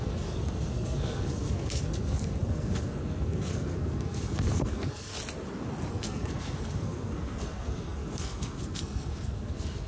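Wind rumbling on the microphone while walking through brush, with scattered crackles and snaps of footsteps and vegetation, and a single sharp knock about four and a half seconds in.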